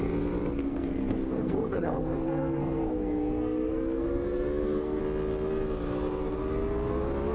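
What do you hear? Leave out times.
Aprilia RSV4 Factory's V4 engine pulling through a run of bends.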